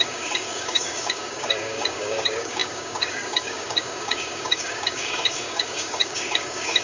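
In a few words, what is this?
ticking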